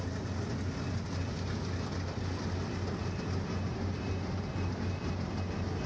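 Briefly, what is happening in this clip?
Yanmar AW70 rice combine harvester running while harvesting: a loud, steady diesel engine drone mixed with the dense rattle of the cutting and threshing mechanism.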